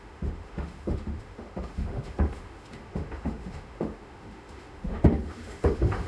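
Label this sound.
thumps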